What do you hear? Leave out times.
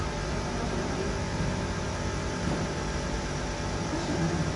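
Steady low mechanical hum.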